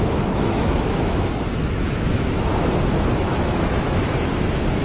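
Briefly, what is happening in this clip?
Rough ocean surf breaking on a sand beach.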